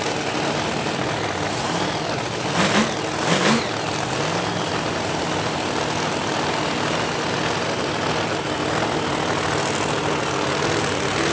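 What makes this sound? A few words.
car engine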